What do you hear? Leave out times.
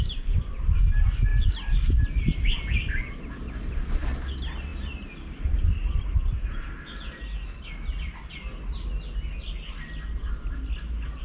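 Several small birds chirping and calling.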